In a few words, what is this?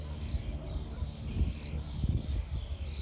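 bird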